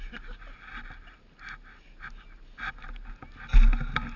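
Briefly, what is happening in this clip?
Handling noise of a camera lying in snow and brush: rustling, scraping and knocks against the microphone.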